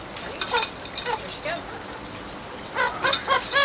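Chickens clucking from a wire cage: a few scattered calls at first, then a quick run of squawks in the last second as a hen is taken in hand to be caught.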